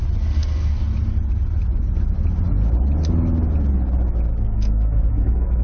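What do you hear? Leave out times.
Toyota AE86's 4A-GE inline-four engine heard from inside the cabin while driving, its pitch rising and falling several times with the throttle. The engine is running poorly, with a symptom the owner suspects comes from bad fuel supply from the tank.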